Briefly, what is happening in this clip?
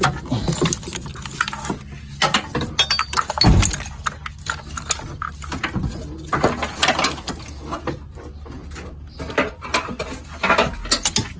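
Irregular clicks, knocks and light metal clinks of hand tools and plastic wiring connectors being handled while the engine's wiring harness is unplugged.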